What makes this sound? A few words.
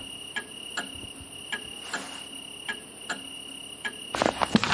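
siren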